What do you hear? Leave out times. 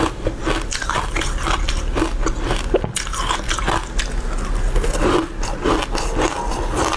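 Close-miked biting, crunching and chewing of a dry, crumbly green block eaten off chopsticks: a dense run of crisp crackles throughout.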